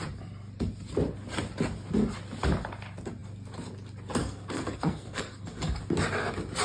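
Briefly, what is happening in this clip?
Cardboard packaging being opened and handled: irregular knocks and thuds from the box and its flaps, with stretches of cardboard scraping and rustling.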